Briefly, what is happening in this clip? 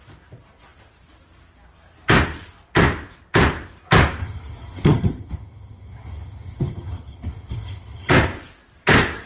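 A black plastic tote being banged hard against the edge of a worm bin, about ten sharp knocks in irregular groups, to shake worms and bedding out of it.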